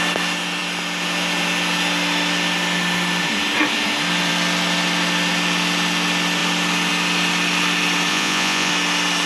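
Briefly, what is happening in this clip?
Bosch Colt trim router on an OX CNC machine running steadily at high speed, its 1/32-inch single-flute bit cutting into foam board: a constant motor whine with hiss.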